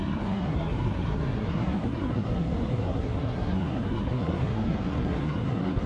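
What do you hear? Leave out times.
Motorcycle under way on a winding road: a steady rush of wind and riding noise with the engine underneath, holding an even level with no clear gear changes.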